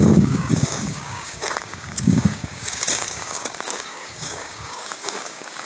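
Footsteps on dry grassy ground and brush as someone walks with the camera, with low bumps near the start and about two seconds in, and a few short clicks.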